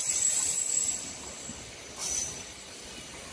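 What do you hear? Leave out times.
MEMU electric commuter train running on the rails, heard from aboard as it comes into a station.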